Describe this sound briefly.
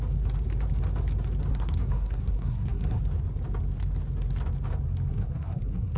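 Heavy rain drumming on a car's roof and windshield, heard from inside the moving car as a dense patter of drops over the steady low rumble of the car on the road.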